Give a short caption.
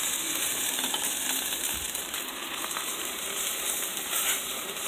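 Chicken sizzling on the grate of a charcoal grill, a steady frying hiss with scattered small crackles.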